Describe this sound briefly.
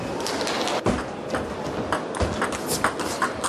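Table tennis rally: a celluloid-type ball struck by rubber-faced rackets and bouncing on the table, in a run of sharp, irregular clicks.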